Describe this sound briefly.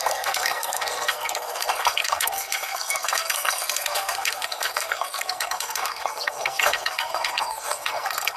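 Machete blade chopping small pieces of wood into kindling.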